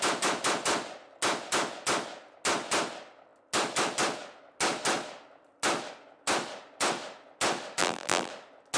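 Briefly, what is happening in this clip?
High Standard HSA-15 AR-15 carbine in 5.56 mm firing semi-automatically in a magazine dump. A few light clicks come first.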